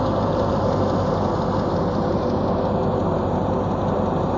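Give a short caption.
Tractor-powered wheat thresher running steadily under load as sheaves of wheat are fed into it, the tractor engine and the threshing drum making one constant mechanical noise.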